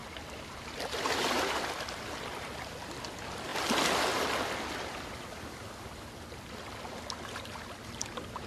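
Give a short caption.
Rushing, washing water like underwater ambience.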